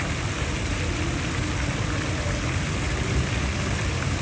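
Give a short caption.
Steady city street noise: road traffic running past, a low rumble that swells and fades as vehicles go by, under a constant hiss.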